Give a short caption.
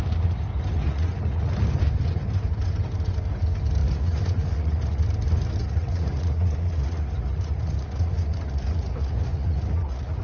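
Safari jeep driving along a dirt forest track, heard from inside the cab.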